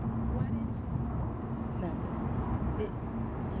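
Road noise inside a moving car: a steady low rumble of tyres and engine heard from the back seat, with a faint hum over it.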